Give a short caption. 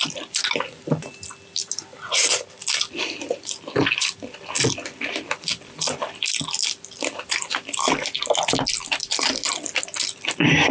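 Close-up chewing and lip smacking of a person eating soft, gelatinous braised pig's trotters: a steady run of irregular wet smacks and clicks.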